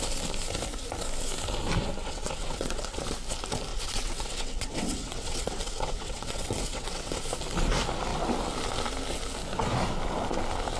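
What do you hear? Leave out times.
Pressed gym chalk reforms crushed and crumbled between the hands: a steady run of dry crunching and crackling as the blocks break, with a soft patter of powder and small chunks falling back onto the chalk pile.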